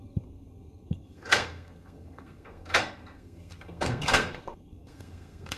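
A door being opened: a handful of sharp clunks and rattles from the handle and latch, with a longer rattle a little past the middle.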